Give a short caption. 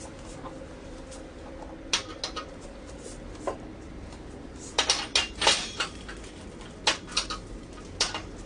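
Glassware being set down on a table: wine glasses and tumblers clinking and knocking against the tabletop and each other in irregular taps, some in quick clusters.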